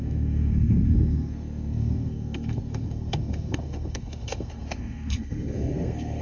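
Snowmobile engine idling steadily, with a scatter of sharp clicks through the middle.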